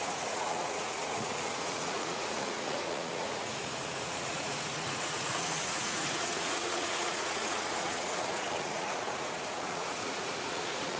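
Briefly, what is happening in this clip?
S-gauge model trains running on the layout's track.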